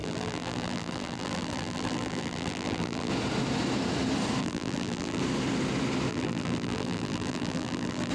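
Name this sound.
tractor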